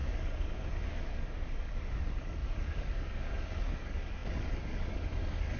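Motorcycle riding along at steady speed: a steady wind rumble on the rider's microphone with the bike's running and road noise underneath.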